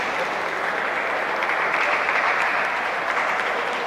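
Steady crowd noise filling a large indoor sports hall, an even wash of sound like distant applause.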